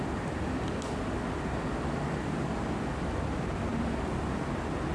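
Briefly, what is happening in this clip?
A steady background rumble and hiss.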